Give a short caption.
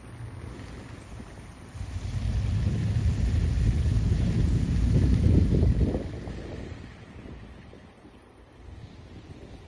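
Procession of police motorcycles riding slowly past on a wet road, with engines and tyre hiss on the wet pavement.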